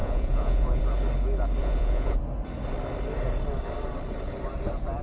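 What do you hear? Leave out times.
Car driving heard from inside its cabin.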